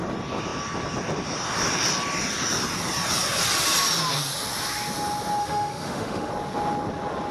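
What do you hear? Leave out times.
ATR 72-600 turboprop airliner flying low overhead on landing approach.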